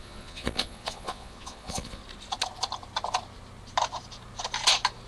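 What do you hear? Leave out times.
Handling noise from a phone held against a knit sweater.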